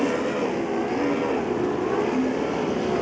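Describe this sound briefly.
Outboard engines of several racing powerboats running at high revs as the boats speed past, their overlapping engine notes drifting slightly in pitch.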